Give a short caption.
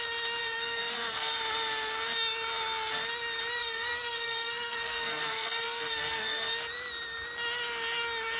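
Old Dremel 370 rotary tool running with a small burr grinding pine, a steady high whine that sags slightly in pitch now and then as the burr bites into the wood. The owner believes a bearing in the tool is going out.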